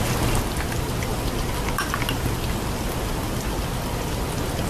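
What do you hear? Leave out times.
Earthenware pot of dan dan gyoza hotpot simmering on a portable gas burner: a soft steady hiss with small scattered pops. There are a few sharper clicks.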